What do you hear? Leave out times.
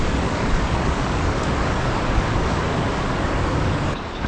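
Wind buffeting the camera's microphone.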